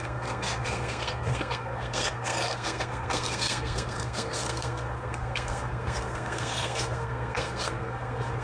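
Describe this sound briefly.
Small scissors snipping around flower stickers on a paper sticker sheet: a string of quick, irregular snips with light paper rustling and rubbing.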